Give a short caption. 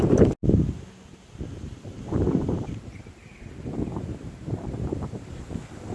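Footsteps of someone walking on a grassy track, with rustling and wind on the microphone.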